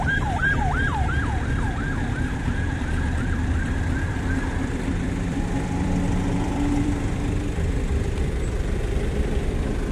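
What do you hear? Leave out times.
An emergency-vehicle siren sounding a slow rising-and-falling wail.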